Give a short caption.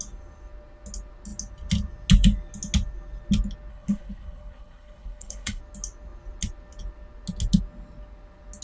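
Computer mouse clicks and keyboard key presses, sharp irregular clicks a few at a time.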